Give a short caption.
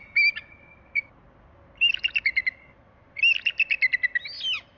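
Bald eagle calls: bursts of quick, high chirping and piping notes that fall in pitch.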